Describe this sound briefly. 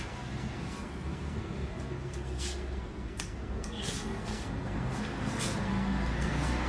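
Hairdressing scissors snipping through thick wet hair.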